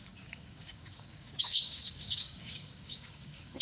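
Long-tailed macaques screeching: a cluster of loud, high-pitched shrieks starts about one and a half seconds in, and another begins just before the end. A steady high hiss runs beneath them.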